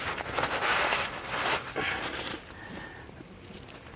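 Paper towel in a gloved hand rubbing and rustling against the oil filter mounting face of a Yanmar YM1820D engine, wiping off old gasket residue so the new filter will seal. The wiping dies away after about two and a half seconds.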